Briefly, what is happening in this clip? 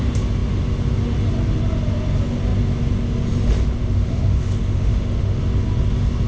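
Steady low rumble and hum of a passenger train running, heard inside the coach as it pulls out of the station, with occasional faint clicks from the wheels over rail joints and points.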